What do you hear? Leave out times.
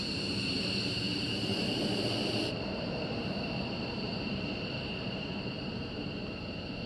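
F-15 fighter jets' twin Pratt & Whitney F100 turbofans running at taxi power: a steady piercing whine with two high tones over a rumble.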